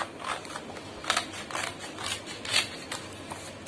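Scissors snipping through a paper transfer sheet: a series of short, faint cuts as a piece is roughly trimmed out of the sheet.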